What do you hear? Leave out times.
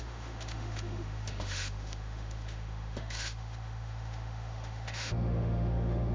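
A compact construction machine's diesel engine running steadily.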